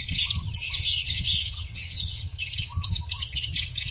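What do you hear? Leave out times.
A flock of swiftlets twittering: a dense, high-pitched chirring that swells and fades.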